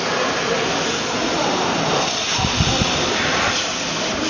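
Metal laser cutting machine cutting sheet metal: a steady hiss from the cutting head as it throws sparks, with a brief low rumble a little past halfway.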